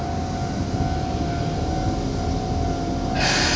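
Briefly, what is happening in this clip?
Tobu 10000 series electric train pulling out of a station.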